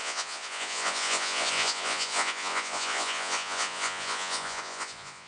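Audience applauding, a dense patter of many hands clapping that dies away over the last second or so.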